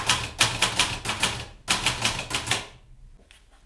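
Vintage manual typewriter being typed on: quick runs of key strikes with a short break about one and a half seconds in, stopping about two and a half seconds in, followed by a few faint clicks.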